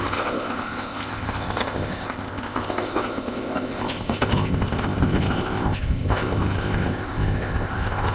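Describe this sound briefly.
Mountain bike ridden fast down a dirt singletrack on Maxxis Assegai and DHR II tyres. Wind rumbles on the camera microphone over tyre noise on dirt, and the bike's chain and frame rattle and knock over bumps.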